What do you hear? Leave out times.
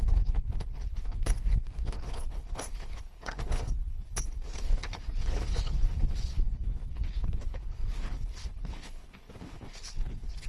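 Clatter, knocks and scraping of a 330 body-grip trap and wooden boards being handled at a wooden trap box, over a heavy, uneven low rumble.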